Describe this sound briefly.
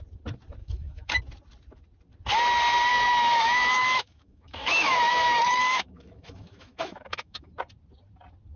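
Cordless drill boring handle holes through a wooden cabinet door with a 3/16-inch bit guided by a drilling jig.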